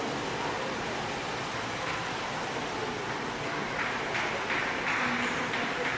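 Steady, even background noise of a large indoor hall, getting a little louder about four seconds in.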